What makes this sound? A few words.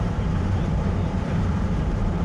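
machinery hum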